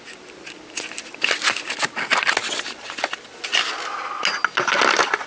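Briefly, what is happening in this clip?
Scattered clicks, taps and short scrapes of handling as a camcorder is held against a metal adapter ring clamped in a lathe chuck to check the fit, with louder bunches of clatter a few times.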